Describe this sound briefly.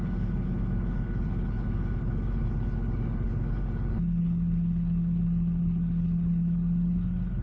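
Kenworth T880 dump truck's diesel engine running steadily, heard inside the cab, while the dump body is being raised with the hoist control.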